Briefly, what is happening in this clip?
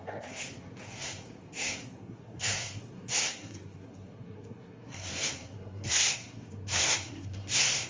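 Long-handled broom sweeping a hard floor.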